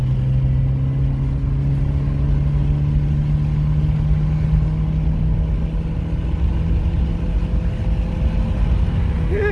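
Volkswagen Santana's four-cylinder engine pulling under acceleration, heard from inside the cabin, its note rising slowly and steadily over several seconds.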